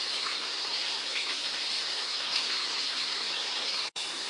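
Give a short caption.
Potato strips deep-frying in hot oil: a steady sizzling hiss with scattered sharp crackles and pops.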